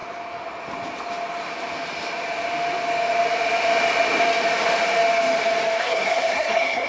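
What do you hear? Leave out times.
DB Class 152 electric locomotive passing.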